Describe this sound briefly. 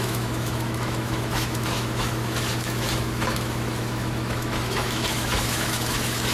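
Eggs and sliced sausage sizzling faintly on an electric griddle while a silicone spatula stirs and scrapes them, giving scattered soft scrapes and taps. A steady low hum runs underneath.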